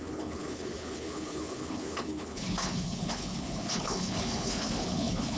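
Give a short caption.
Beef sizzling as it is stir-fried in a hot wok, with the spatula clanking against the metal a few times.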